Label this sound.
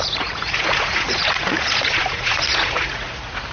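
fish splashing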